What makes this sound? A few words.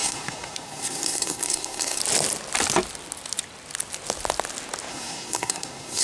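brush rustling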